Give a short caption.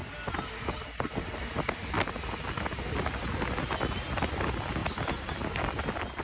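Road noise from a moving vehicle, a steady low rumble with frequent knocks and rattles, and wind buffeting the microphone.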